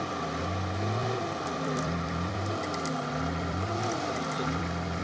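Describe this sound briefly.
Nissan Patrol's 4.2-litre naturally aspirated diesel engine working under load while bogged in mud.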